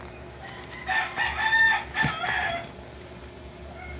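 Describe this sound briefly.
Two animal calls over a steady low hum.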